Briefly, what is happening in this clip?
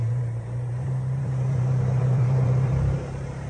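Polaris side-by-side utility vehicle driving, heard from its seat: a steady low engine drone with road noise, swelling and easing a little as it goes.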